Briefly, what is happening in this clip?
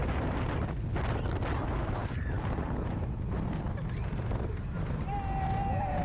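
Steel roller coaster train running through its course, heard from the front row: a steady rush of wind and a low rumble of the wheels on the track. Riders scream and yell in short rising and falling cries at several points.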